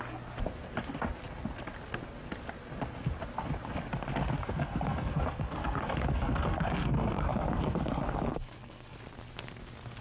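Horses' hooves beating on dirt: a dense, irregular run of beats that grows louder and then cuts off abruptly about eight and a half seconds in. Under it and after it run the steady low hum and hiss of an old film soundtrack.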